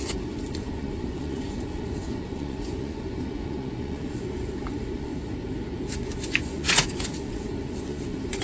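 Steady low rumble of a car idling, heard inside the cabin. A few brief crinkles of a paper food bag come through near the end.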